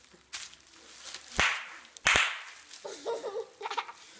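Bubble wrap bubbles popping under a baby's hands and knees: a few small clicks and two loud pops in the middle. A baby's short giggle follows near the end.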